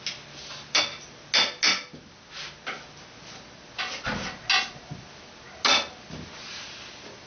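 Irregular sharp clicks and knocks, about a dozen, with the loudest at the start and around one and a half and five and a half seconds in: wooden Windsor chair spindles and small hand tools being handled and knocked against the chair seat and the workbench.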